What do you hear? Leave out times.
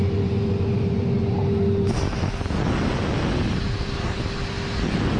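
Masterwood Project 415 CNC machining centre running, with a steady whine over a low machine rumble.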